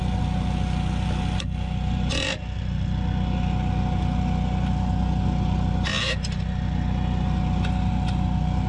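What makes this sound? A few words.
engine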